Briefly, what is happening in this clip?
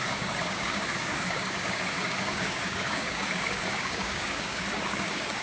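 Small rocky mountain creek running over stones and a little cascade: a steady rush of water.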